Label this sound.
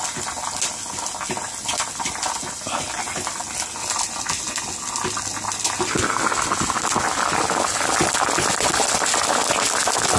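cooking pot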